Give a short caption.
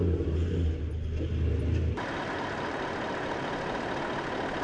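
4WD engine working hard and changing revs as the vehicle climbs a soft sand track.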